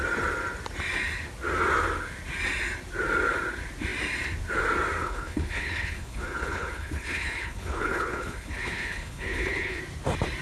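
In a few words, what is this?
breathing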